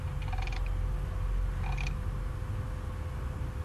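Steady low rumble and hum of open microphones on a video call, with a faint steady tone, and two short high chirps about a second and a half apart.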